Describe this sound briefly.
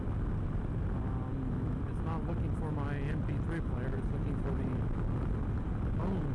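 Steady wind rush and road noise on a helmet-mounted microphone while riding a Can-Am Spyder F3 at highway speed, with the engine running underneath.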